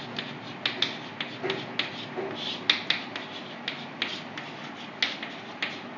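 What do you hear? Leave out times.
Chalk writing on a blackboard: irregular short taps and light scratches as the chalk strikes and drags across the board.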